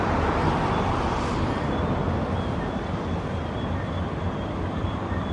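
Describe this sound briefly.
Jet airliner engines running at taxi power.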